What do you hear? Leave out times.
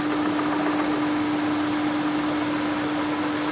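MAHO MH700C CNC mill's spindle running steadily.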